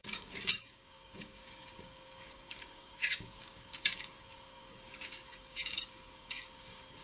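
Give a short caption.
White disposable plastic cutlery (spoon, fork and knife) being handled and laid down on a paper towel.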